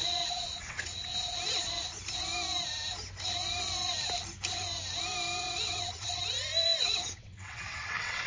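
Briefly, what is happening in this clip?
1/14-scale RC hydraulic excavator working: its electric hydraulic pump runs with a steady high whine, while a lower whine keeps rising and falling in pitch as the arm and bucket move under load, cutting in and out many times.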